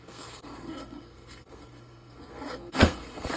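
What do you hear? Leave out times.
Handling noise of packing a suitcase: rustling of clothes and nylon packing bags, with scattered sharp knocks.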